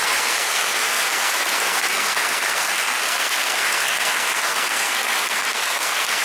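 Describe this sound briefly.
Audience applauding in a concert hall.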